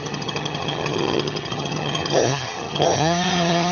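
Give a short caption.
Two-stroke chainsaw cutting firewood, its engine speed dropping and rising several times as it revs up and comes back down.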